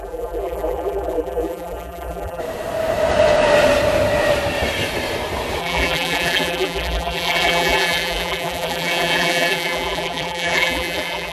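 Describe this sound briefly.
An electric-hauled InterCity train with double-deck coaches passing close by. There is a steady rumble of wheels on rail with a high whine.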